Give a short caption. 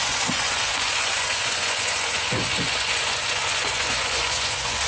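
Uncooked rice frying in hot oil with whole garam masala in a pot.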